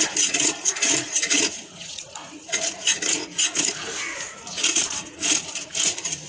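Snakehead fish being scaled on a boti (a fixed upright Bengali kitchen blade): quick, uneven scraping and clicking strokes as the scales are rasped off against the edge, in runs with short lulls.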